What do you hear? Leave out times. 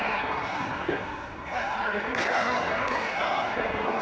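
A sepak takraw ball being kicked during a rally, over the voices of spectators echoing in a large indoor hall.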